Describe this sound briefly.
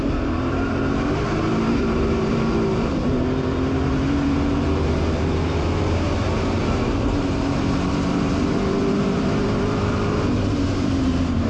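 Ford V8 of a 1965 Alan Mann Racing Mustang heard from inside the cabin at racing speed, its note rising and falling with throttle and gear changes.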